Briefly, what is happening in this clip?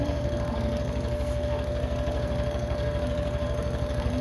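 Electric domestic sewing machine running continuously at steady speed, needle stitching through fabric, with a steady motor whine.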